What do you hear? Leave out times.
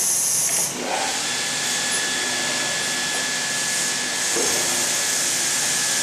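Automatic pail-filling machine running with a steady mechanical hum.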